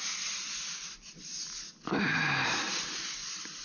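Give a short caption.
Rustling and rubbing of adhesive foam tape being handled.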